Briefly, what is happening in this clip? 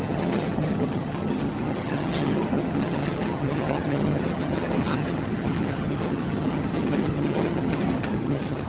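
Interior ride noise of a moving BMT D-type Triplex subway car: steady rumble of wheels and running gear on the rails, with faint clicks.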